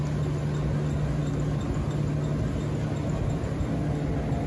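Matrix treadmill's motor and belt running at a slow walking speed just after start-up: a steady low hum over an even whir.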